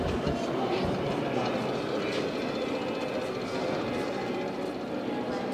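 Indistinct murmur of many visitors' voices and movement, echoing in a large stone hall, steady throughout, with a low thump at the very start.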